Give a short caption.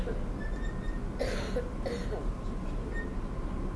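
Room tone of a quiet hall.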